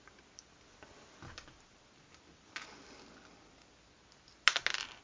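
Small metal parts clicking and tapping as a camshaft cover with its tappets is fitted by hand onto an aluminium model V6 engine block, with a quick cluster of sharper, louder clicks near the end.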